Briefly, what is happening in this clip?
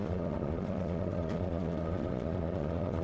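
New Holland 38 flail chopper running under load, pulled by a John Deere 7810 tractor's six-cylinder diesel, blowing chopped corn stalks into the chopper box.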